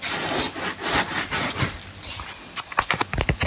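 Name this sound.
handling noise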